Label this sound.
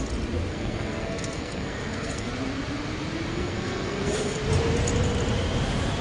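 elevator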